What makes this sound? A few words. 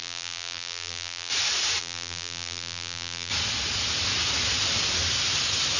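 steam locomotive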